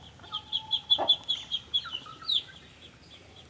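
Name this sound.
chicken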